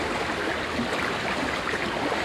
Am Ufer des nach nächtlichem Regens gut gefüllten und aufgewühlten Grenzflusses Our.
At the riverside of the border river Our that is well filled with ruffled water after a rainy night.